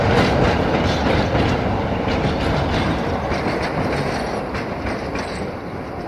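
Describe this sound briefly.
A CFR Class 060-DA (LDE2100) diesel-electric locomotive with a Sulzer diesel engine, running light.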